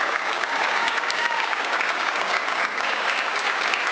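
Audience applauding: many people clapping together in a room, steady and sustained.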